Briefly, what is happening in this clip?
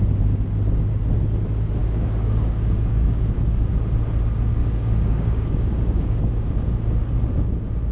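Touring motorcycle riding at a steady speed: a steady low engine hum under heavy wind noise on the microphone.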